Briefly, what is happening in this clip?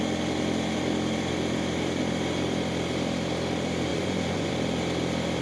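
DeVilbiss PAFA125-1 2.5-gallon air compressor running steadily, its pump filling the tank as the pressure climbs. It runs like new on a newly installed pressure switch.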